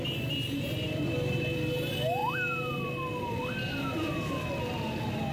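A siren wailing over busy road traffic: its pitch climbs sharply about two seconds in, sags, jumps back up about a second later, then falls away slowly. Steady held horn-like tones sound with it over the low traffic rumble.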